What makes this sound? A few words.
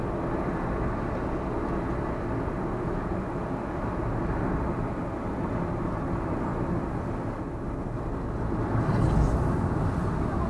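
car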